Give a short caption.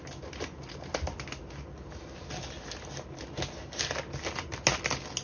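Plastic poly mailer bag being handled and cut open with scissors.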